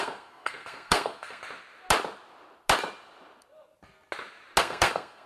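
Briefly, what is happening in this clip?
A semi-automatic pistol fires about seven shots in a string, the last two in a quick double. Each shot is a sharp crack with a short echoing tail.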